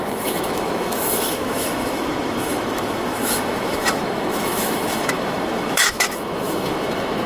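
Steady rush of a fast-flowing river, with a few faint ticks and one sharp knock a little over five and a half seconds in.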